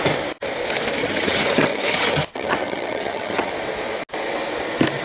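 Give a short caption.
Hands handling plastic-wrapped food packages and plastic storage baskets: crinkling wrappers and light plastic clicks and knocks as items and baskets are set down.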